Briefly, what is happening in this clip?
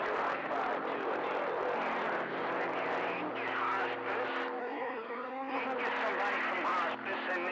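CB radio receiver on channel 28 picking up distant skip.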